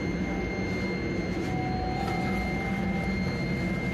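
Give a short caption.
Steady indoor background hum and hiss with a thin, constant high-pitched whine, and a couple of faint clicks.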